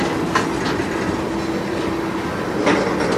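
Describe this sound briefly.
Freight train tank cars rolling past: a steady rumble of steel wheels on rail, with a few sharp clacks as wheels cross rail joints.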